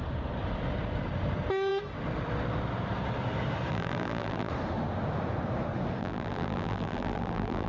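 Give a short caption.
Steady road traffic, lorries and cars driving past on a roundabout.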